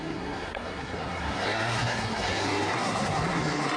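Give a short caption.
MBK Booster scooter's two-stroke engine revving as the scooter comes back toward the microphone and passes close by.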